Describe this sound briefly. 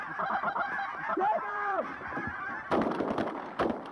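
A large flock of geese calling overhead.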